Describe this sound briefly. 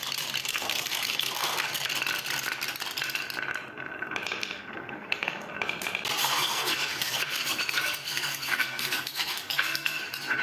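Many glass marbles rolling along wooden wave-slope tracks and down a wooden spiral tower, clacking against the wood and each other: a dense, continuous rolling rattle full of quick clicks.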